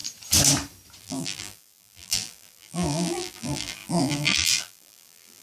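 Agitated Yorkshire terrier growling in several short bouts, with a few sharp yaps, stopping about four and a half seconds in.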